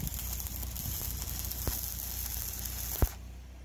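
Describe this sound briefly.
Stick (arc) welding.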